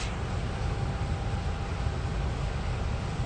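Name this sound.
truck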